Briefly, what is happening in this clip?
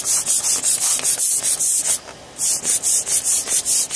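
Fast back-and-forth scrubbing on a laptop motherboard to clean flux residue from around and under the graphics chip.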